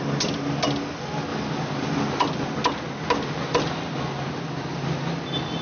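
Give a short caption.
A meat cleaver chopping braised meat on a thick round wooden chopping block.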